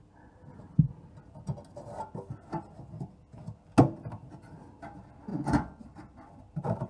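Hands pulling and working at the air filter cover of a Tecumseh two-stroke engine, trying to get it off: scattered knocks, clicks and rubbing. There is a sharp knock about half a second in and another about three and a half seconds in.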